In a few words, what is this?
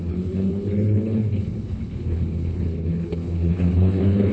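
motorcycle engine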